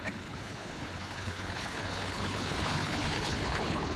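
A motor vehicle passing close by, its noise swelling to a peak about three seconds in and then fading, over street noise.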